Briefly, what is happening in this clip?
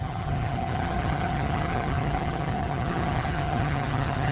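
City street ambience.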